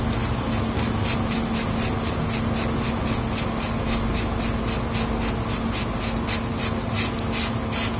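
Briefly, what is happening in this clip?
SRAM GXP bottom bracket cup being turned by a gloved hand into a greased, English-threaded bottom bracket shell.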